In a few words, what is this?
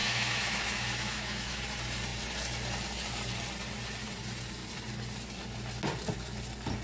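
frying batter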